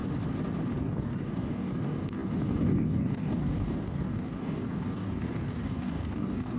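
Jet airliner heard from inside the cabin over the wing during the take-off roll: engines at take-off power and the runway rumble make a loud, steady noise, with a thin high whine over it, swelling slightly about two and a half seconds in.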